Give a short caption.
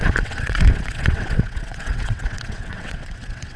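Wind buffeting the action-camera microphone while skis run through snow on a descent, a low rumbling roar with several louder thumps and a steady high tone underneath.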